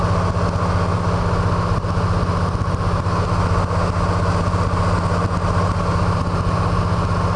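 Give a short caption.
DHC-2 Beaver's Pratt & Whitney R-985 Wasp Junior nine-cylinder radial engine and propeller droning steadily in cruise flight, heard from inside the cockpit.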